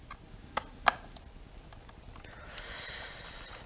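Small screwdriver ticking and clicking against the plastic body of a WPL C24 RC pickup as parts are fitted, with a sharp click about a second in. After that comes a long breathy exhale lasting over a second.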